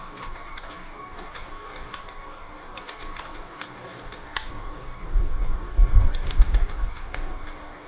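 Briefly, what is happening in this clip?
Computer keyboard typing: scattered key clicks over a steady machine hum.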